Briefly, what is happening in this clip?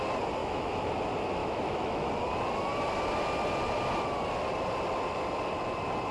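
Electric flying wing's brushless motor and propeller whining over heavy wind rush, as heard from the onboard camera in flight.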